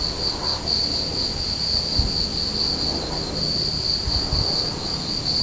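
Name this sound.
helicopter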